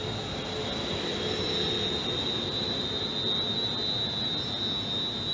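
London Northwestern Railway electric multiple unit moving slowly past along the platform: a steady rumble with a thin, high-pitched whine held throughout.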